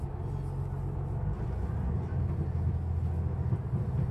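Diesel engine drone of a KiHa 187 series railcar heard inside the passenger car, a loud steady low rumble that grows slightly louder as the train runs.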